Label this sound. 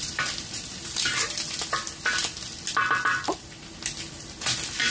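stir-frying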